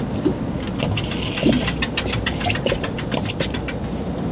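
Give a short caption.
Ambient sound aboard a drifting fishing boat: a steady low rumble with water noise against the hull, and scattered light clicks and knocks from tackle and fish handling.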